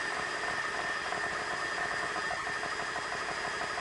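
GX-E-CS2 portable high-pressure air compressor running steadily as its pump builds pressure, its cooling fans going, with a steady high whine over the running noise. A loose nut seal at the outlet fitting is leaking air.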